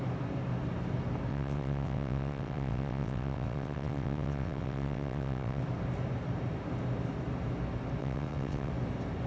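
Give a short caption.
Steady low machine hum, with a few faint taps of a knife on a plastic cutting board as raw chicken breast is sliced.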